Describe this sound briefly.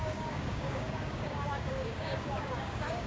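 Steady low rumble of road traffic, with people talking over it throughout.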